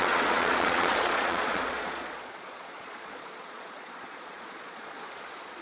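Rushing water of a rocky trout stream, a steady rush of noise that drops to a softer, quieter rush about two and a half seconds in.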